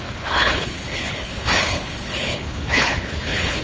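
A woman breathing hard and fast through the mouth, winded from climbing a steep slope: quick, even breaths in and out, about three every two seconds.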